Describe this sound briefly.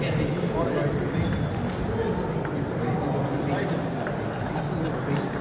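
Table tennis rally: the celluloid ball clicks sharply off the bats and the table at an uneven pace.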